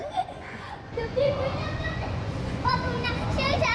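Background din of children playing and shouting in an indoor play hall, with a child's high-pitched voice calling out near the end.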